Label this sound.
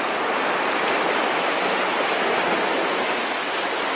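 water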